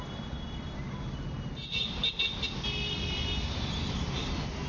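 Busy road traffic: a steady low rumble of passing cars and motorbikes, with vehicle horns sounding from about two seconds in.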